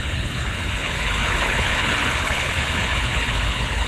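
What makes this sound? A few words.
ocean waves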